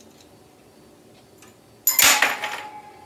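A small toy ring handled by a budgerigar clatters down with one sharp knock about two seconds in, followed by a brief ringing tone that fades within about a second.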